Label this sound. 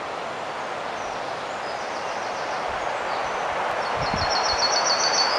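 bird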